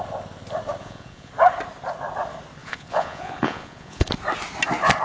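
Puppies barking repeatedly in short, high yaps, with a couple of sharp knocks about four seconds in.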